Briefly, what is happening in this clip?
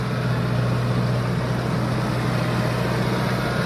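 A Kubota DC-70 crawler combine harvester's diesel engine runs steadily as the machine moves past on its tracks.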